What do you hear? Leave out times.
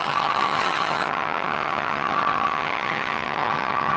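Wind and road noise from a road bike rolling at speed on textured concrete, with a steady high hum over the rush.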